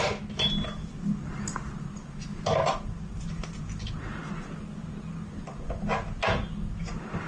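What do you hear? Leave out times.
Small metal pliers and a plastic cable connector clicking and tapping as they are worked inside an opened projector.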